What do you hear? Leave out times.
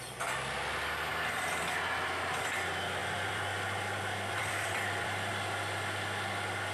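Truck-mounted borewell drilling rig running: its engine runs steadily.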